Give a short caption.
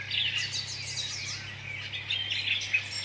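A dense chorus of small birds chirping and singing, over a low steady hum.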